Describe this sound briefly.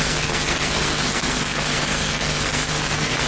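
Steady hiss and faint hum of an old film soundtrack, with a couple of tiny clicks.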